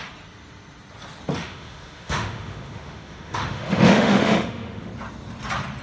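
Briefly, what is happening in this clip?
A QT7-15 hydraulic concrete block making machine running through its cycle: sharp metal clanks and knocks over a steady low hum.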